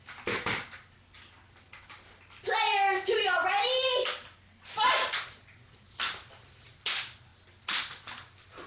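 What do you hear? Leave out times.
Metal crutches clacking against each other in a mock fight.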